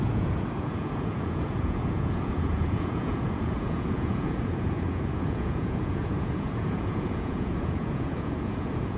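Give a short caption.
Steady noise of ocean surf breaking, mixed with wind on the microphone.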